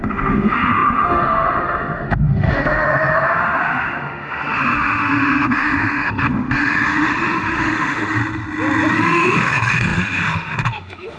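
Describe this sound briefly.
Swimming pool water splashing and sloshing close to the microphone, with children's voices shouting and talking in the pool.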